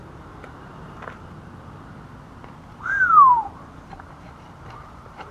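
A person whistling once, about three seconds in: a short whistle that rises briefly and then glides down in pitch, loud and close to the microphone, over faint steady background noise.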